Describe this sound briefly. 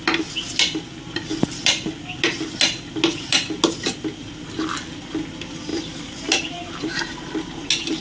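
Kitchen knife cutting set cornflour jelly in a steel plate, the blade tapping and scraping on the metal base with each stroke.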